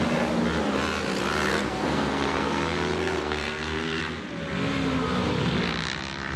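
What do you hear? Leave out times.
Autocross race car engines revving hard and falling back between gear changes, rising and dropping in pitch again and again, with more than one engine heard at once at times.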